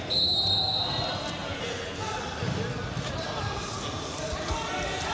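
Crowd noise echoing in a large hall: many voices calling and shouting from the seats and corners, with a few dull thuds mixed in.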